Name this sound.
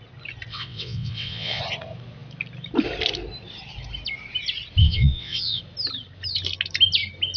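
bird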